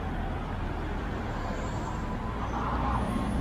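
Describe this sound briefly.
City street traffic.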